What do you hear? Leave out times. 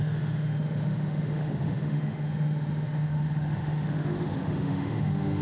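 Passenger train coaches running past on the rails.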